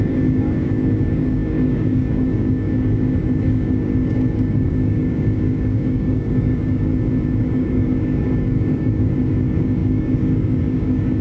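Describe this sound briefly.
Steady drone of an airliner's turbofan engines and rushing air, heard inside the cabin while climbing after takeoff: a constant low rumble with a steady hum and faint higher whine.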